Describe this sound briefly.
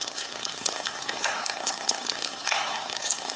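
Kitten suckling on a person's fingers.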